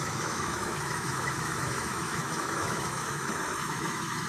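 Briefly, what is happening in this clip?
Small battery-powered electric pump, salvaged from a disinfection spray gun, running steadily as it draws oil through a hose and fills a plastic bottle with it.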